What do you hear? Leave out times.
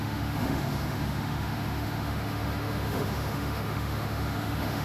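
Tractor's diesel engine running steadily with an even low pulsing beat, driving a Dasmesh paddy thresher whose drum hums along with it.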